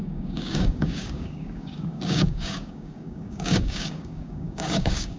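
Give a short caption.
Kitchen knife cutting down through a peeled onion half on a plastic cutting board: about ten short slicing strokes, mostly in pairs.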